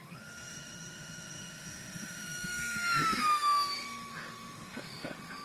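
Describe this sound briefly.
Radio-controlled model plane flying past, its motor and propeller making a steady whine.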